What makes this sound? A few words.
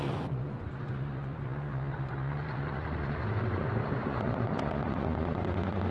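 truck engine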